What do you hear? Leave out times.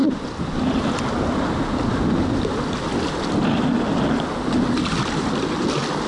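River water rushing and splashing around a kayak as it is paddled through whitewater.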